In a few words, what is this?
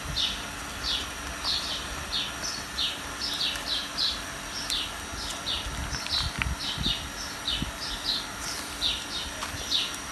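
bird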